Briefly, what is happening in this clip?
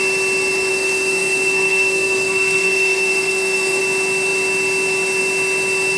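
Milwaukee M18 cordless wet-dry vacuum running steadily and loud, about 90–95 dB beside the machine, with a steady motor whine.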